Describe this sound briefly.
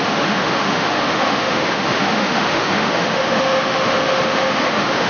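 Steady, loud rushing noise of factory machinery and fans, with a faint hum that comes and goes a few times.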